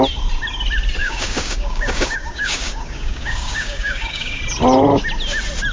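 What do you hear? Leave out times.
Short animal calls, about ten spread across the stretch, some in quick pairs, a couple drawn out and falling in pitch, over a faint steady background of bird chirps.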